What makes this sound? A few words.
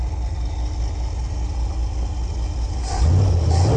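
car engine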